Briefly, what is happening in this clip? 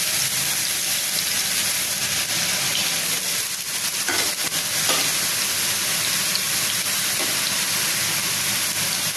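Boondi frying: drops of besan batter falling through a perforated ladle into hot oil and sizzling steadily in the pan. A few sharp clicks stand out now and then.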